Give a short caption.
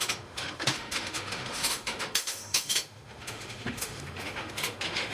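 Steel rebar stirrups being handled on a column's reinforcing cage: the 3/8-inch bars clink and scrape against the vertical bars in a quick, irregular run of sharp metal clicks.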